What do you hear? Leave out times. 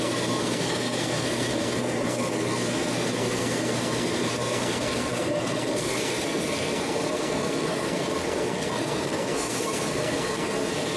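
Toilet paper maxi roll production machinery running steadily.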